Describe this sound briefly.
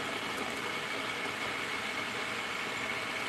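Food processor motor running steadily with a high whine, its blade chopping onions, tomatoes and carrots into a fine mince.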